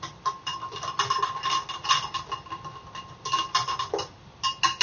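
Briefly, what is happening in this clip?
A wire whisk clinks rapidly against a glass mixing bowl while stirring meringue into egg-yolk pancake batter, with a ringing tone from the glass. The whisking comes in two long bouts with a short pause between them. A few separate clicks and a dull knock come before it.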